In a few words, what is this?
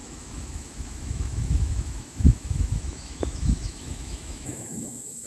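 rain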